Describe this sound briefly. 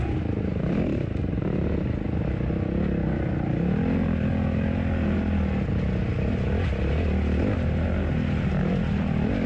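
Honda CRF150R four-stroke single-cylinder dirt bike engine running under way on a trail ride, its pitch rising and falling constantly as the throttle is worked.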